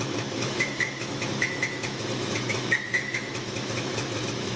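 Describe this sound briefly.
A 1981 Arctic Cat Jag 4000 snowmobile's 440 two-stroke engine running at idle with a repeated high metallic chirp. The owner says the chirp sounds like metal rubbing metal inside the clutch and happens only at idle.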